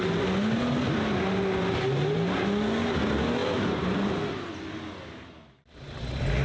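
Off-road 4x4's engine revving up and down several times as it is worked through the trail, then fading away about four and a half seconds in; after a brief break, an engine runs again near the end.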